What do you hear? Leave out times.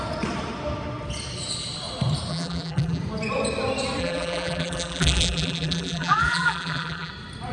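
A basketball bouncing on a sports-hall floor during play, with players' shouts and calls echoing in the large hall.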